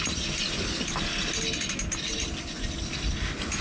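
Small ice-fishing reel being cranked to bring in a hooked crappie, giving a faint, quick run of light mechanical clicks.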